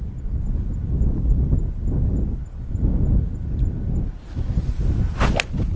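Golf tee shot with an iron, a 3-iron: the swing's swish builds over about a second and ends in one sharp, crisp crack of clubface on ball near the end. Wind rumbles on the microphone throughout.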